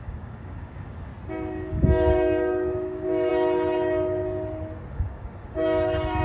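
Union Pacific diesel locomotive's air horn sounding a multi-note chord in two long blasts, the first starting about one and a half seconds in and the second starting near the end after a short gap, over a low rumble.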